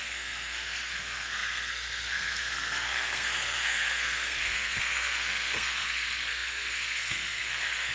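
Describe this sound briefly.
1937 Scalecraft OO gauge electric toy train running on its original metal sectional track.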